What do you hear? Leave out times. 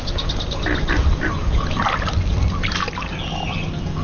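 Bass being released over the side of a boat into the lake: several small splashes as the fish drop into the water, with water dripping and trickling from hands and fish.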